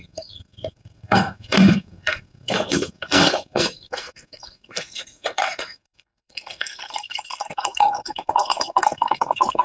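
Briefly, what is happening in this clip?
Whey protein shake being made in a plastic shaker cup: a plastic scoop taps and knocks against the cup.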